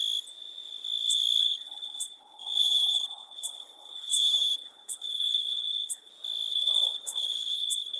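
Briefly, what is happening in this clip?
Cricket chirping.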